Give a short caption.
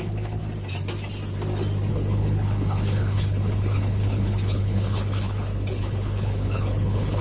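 Remote-controlled model excavator working: a steady motor hum under many short clicks and scrapes as its gears turn and the bucket digs into soil.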